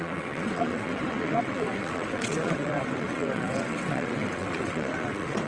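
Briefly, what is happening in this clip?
Indistinct conversation inside a moving passenger rail car, over the train's steady running noise on the track, with a few faint clicks.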